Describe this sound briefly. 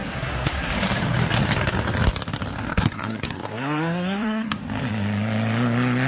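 A Mitsubishi Lancer Evolution rally car passing close through a bend.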